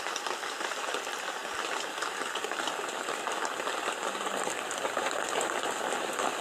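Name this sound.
red deer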